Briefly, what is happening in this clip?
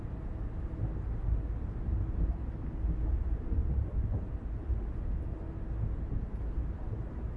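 A car driving at steady speed: a continuous low rumble of tyres on the road and engine, with a faint steady hum above it.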